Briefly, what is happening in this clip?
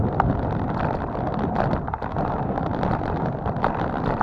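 Wind rushing over the microphone of a camera riding on a moving bicycle, with tyre and road noise and small rattles and clicks from the bike.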